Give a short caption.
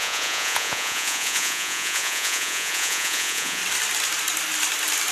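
Model electric trains running on track: a steady rattling hiss of small wheels on the rails with a faint motor hum underneath.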